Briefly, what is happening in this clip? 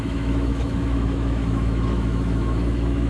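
Kubota K008-3 mini excavator's small three-cylinder diesel engine idling.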